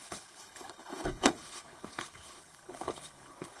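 Handling noises of someone moving about and getting out of a car: rustling and scattered clicks, with one loud knock about one and a half seconds in.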